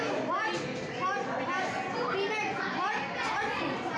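Children talking: a boy speaking in a steady run of words, with other children's voices behind him.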